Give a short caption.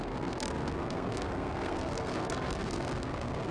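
Loud, steady wind rushing over the microphone of a rider on a moving electric scooter, with the ride's road noise underneath and no clear motor tone.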